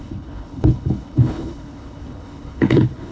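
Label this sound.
running water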